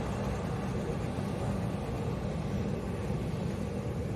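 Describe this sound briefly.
Jet airliner engines running at taxi power, a steady, even noise with no breaks.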